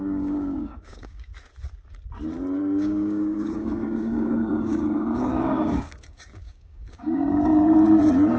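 A bull bellowing three times: a short call at the start, a long call of nearly four seconds, and a third near the end that dips in pitch before it stops.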